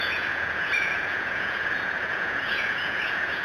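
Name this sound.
bird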